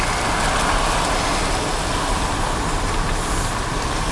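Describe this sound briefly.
Steady rumble of a car driving slowly, heard from inside the car: engine and tyre noise with no distinct events.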